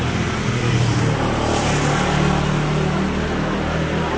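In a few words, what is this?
scooter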